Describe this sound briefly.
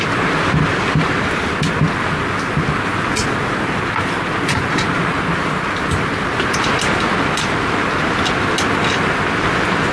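Scattered small metallic clicks and clinks at irregular moments as little bolts and nuts are handled and fitted through an MDF spoilboard into the aluminium bed of a CNC router, over a steady hiss.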